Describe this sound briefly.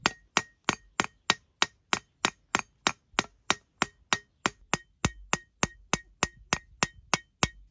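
Hammer peening the edge of a steel scythe blade on a small steel peening anvil.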